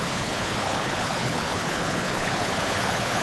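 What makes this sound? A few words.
waterfall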